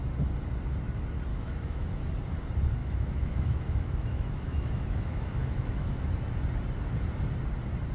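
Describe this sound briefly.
Heavy rainstorm: a steady hiss of rain over a low, uneven rumble.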